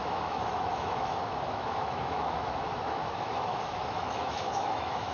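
Steady running noise of an elevated metro train heard from inside the carriage, an even rumble with a hum in the middle range. A brief click comes about four and a half seconds in.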